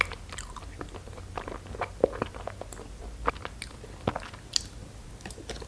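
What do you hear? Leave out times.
Close-up chewing of soft, chewy injeolmi rice cakes filled with cream cheese, with many small irregular mouth clicks.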